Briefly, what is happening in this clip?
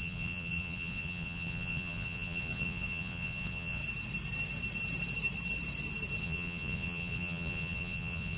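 Steady, high-pitched drone of forest insects such as cicadas, several constant shrill tones that hold without a break, over a low steady rumble.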